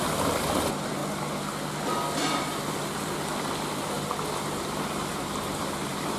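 Sea snake rolls deep-frying in a wok of hot oil, a steady sizzle.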